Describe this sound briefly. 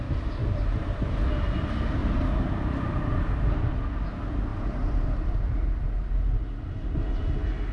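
Street traffic and road noise heard from a moving bicycle.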